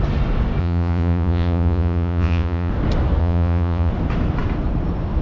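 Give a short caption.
Steady, loud low rumble of a city bike ride heard on a moving camera.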